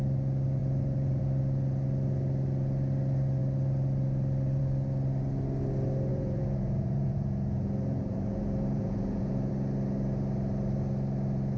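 Cirrus single-engine piston aircraft's engine and propeller droning steadily at high power, heard inside the cockpit during the night takeoff and climb-out.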